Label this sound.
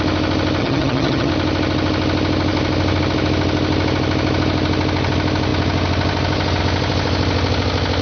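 diesel engine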